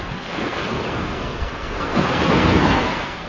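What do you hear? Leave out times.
Sea waves breaking and washing up the beach, with wind buffeting the microphone.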